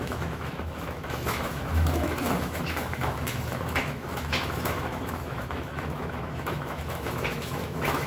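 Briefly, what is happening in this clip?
Domestic pigeons cooing, with many short clicks and taps of beaks pecking seed from a feed tray.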